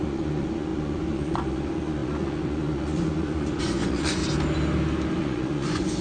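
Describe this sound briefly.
Fishing line and hooks handled and pulled while a knot is tied, giving short scratchy rustles, over a steady background hum.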